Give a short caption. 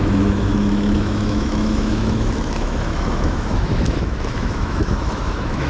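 Road traffic of cars and trucks heard from a moving bicycle.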